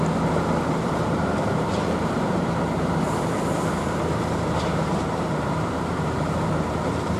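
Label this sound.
concrete pump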